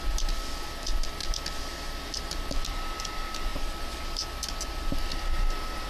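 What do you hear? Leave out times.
Computer mouse and keyboard clicking: irregular, scattered clicks as a polygonal lasso selection is clicked out point by point in Photoshop. A faint steady high tone sits underneath.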